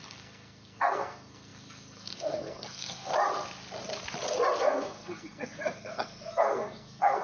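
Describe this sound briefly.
Rottweiler barking at a goat in a long series of short, quick barks, in runs with brief pauses between them.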